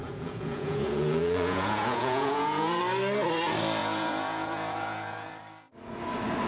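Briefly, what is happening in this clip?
Formula 1 car's turbocharged V6 engine accelerating hard.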